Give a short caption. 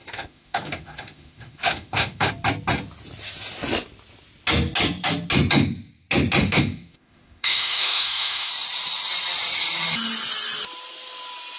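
Electric drill driving screws into a bamboo column.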